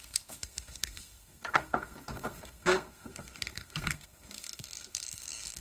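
Small clicks and knocks of a cast iron bench vise being handled as the glued leather sheath is set between its taped jaws to be clamped, the loudest knock about two and a half seconds in. A lighter scraping follows near the end.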